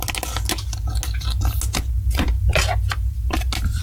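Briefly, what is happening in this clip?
Foil wrapper of a Panini Mosaic Euro trading-card pack being torn open and crinkled by hand.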